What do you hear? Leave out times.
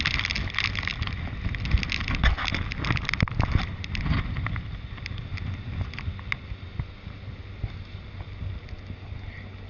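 Small open boat moving through floodwater: water sloshing against the hull and wind buffeting the microphone.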